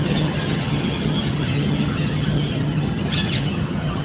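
Outdoor ambience of birds chirping over a steady low hum, with one short, loud, high-pitched squeal about three and a half seconds in.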